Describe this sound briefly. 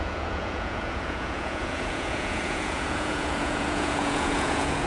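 Jet airliner engines.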